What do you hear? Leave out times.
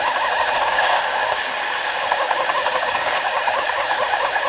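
SeeMeCNC Orion delta 3D printer's stepper motors whining at a rapidly wavering high pitch over a hiss as the print head moves, the whole recording sped up tenfold.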